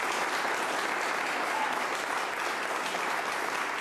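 An audience applauding loudly and steadily.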